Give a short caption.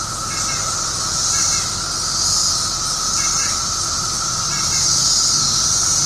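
Chorus of 17-year periodical cicadas: a steady, continuous drone with higher buzzing that swells and fades now and then. A bird calls in short, repeated notes over it.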